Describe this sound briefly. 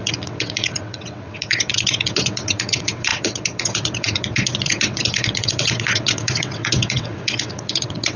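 Typing on an Apple keyboard.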